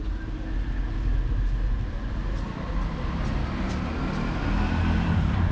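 Street traffic heard from a moving bicycle: a motor vehicle's engine runs close by and grows louder in the second half, over steady low road noise.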